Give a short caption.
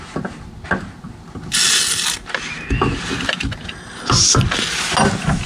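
Paper towel rubbing over an A/C line fitting as WD-40 is wiped onto its O-rings.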